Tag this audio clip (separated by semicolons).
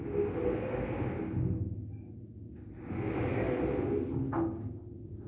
Close; Closing; Creak; Creaking; Creepy; Door; Dr; Gate; Horror; Household; Old; Open; Opening; Sci-fy; Squeak; Squeaking; Tardis; Who; Wood; Wooden